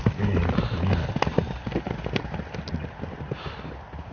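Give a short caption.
Hooves of galloping horses and running cattle drumming on grass turf.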